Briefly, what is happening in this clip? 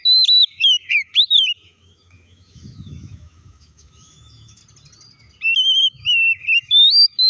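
Oriental magpie-robin singing.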